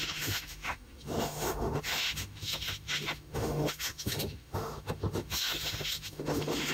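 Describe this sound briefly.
A sheet of origami paper being folded by hand: faint, irregular rustling and crinkling as fingers slide along the folds and press the creases flat.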